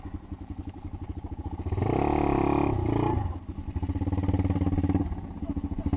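Dirt bike engine running at a low, pulsing idle, revved hard about one and a half seconds in for a second and a half, then revved up more gently twice more.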